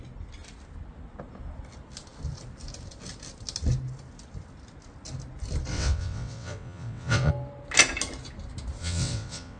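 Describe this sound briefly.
Steel manhole cover being worked loose and lifted with lifting keys.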